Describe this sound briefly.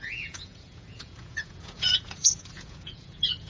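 A flock of lovebirds (Fischer's and masked) giving short, sharp, high-pitched chirps at irregular intervals, sometimes two or three in quick succession, with quiet gaps between.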